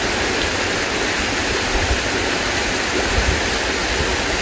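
Steady rush of a flowing mountain stream, with a couple of low thumps on the microphone midway.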